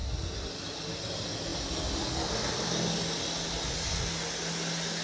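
Bachmann HO-scale Santa Fe EMD F9 model locomotive running at full power, with its motor and the wheels on the rails making a steady, loud running noise. The noise swells in the first second, and a low hum joins about three seconds in.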